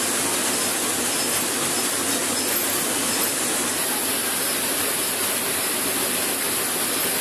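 Seed processing plant machinery running, a steady rushing noise, as a stream of seed pours from a metal chute into a bin.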